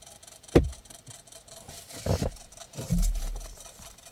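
A few faint clicks inside a car, one sharper click about a second in, then a brief low hum a little after three seconds, as the ignition is switched on and the instrument cluster powers up.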